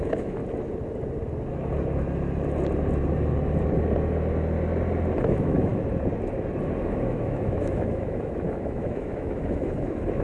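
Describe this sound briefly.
Yamaha MT-15's small single-cylinder engine running under way as the motorcycle is ridden over a rough dirt track. The engine note shifts a few times with the throttle, over a steady rough rumble from the ride.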